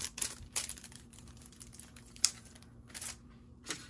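Clear plastic packaging crinkling and rustling in short irregular crackles as a packaged sticker pack is handled, with a sharp click about two and a half seconds in.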